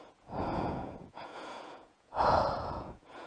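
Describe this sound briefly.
A motorcyclist's heavy breathing close to the microphone.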